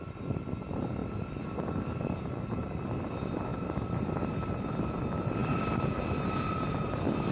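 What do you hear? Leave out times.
Boeing B-52 bomber's jet engines running at idle during its landing rollout with the drag chute out.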